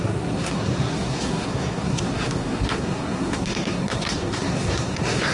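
Hardcover picture book handled and its cover opened: scattered light clicks, then a cluster of crisp taps about three and a half seconds in, and a short papery rustle near the end.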